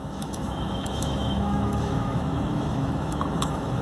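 A few faint, scattered clicks of knitting needles being handled while stitches are picked up, over a steady low background rumble.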